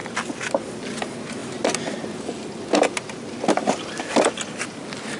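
Hammer blows on a flat tool driven into the sealant joint between the crankshaft bearing girdle and the block of a GM Ecotec 2.2 litre engine: about five sharp, irregularly spaced knocks with lighter taps between, breaking the glue seal to loosen the girdle.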